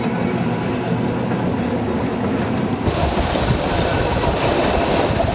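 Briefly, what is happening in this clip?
A heritage electric tram running along its track, heard from on board: steady humming tones with the wheels clicking over the rails.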